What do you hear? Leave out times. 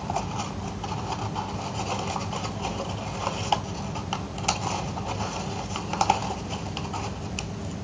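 Paper being folded and handled, with scattered crinkles and light taps as creases are pressed down, over a steady low background hum.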